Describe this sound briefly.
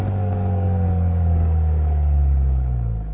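Genesis Coupe 2.0T's turbocharged four-cylinder heard through a 3-inch CPE catback exhaust with downpipe and test pipe.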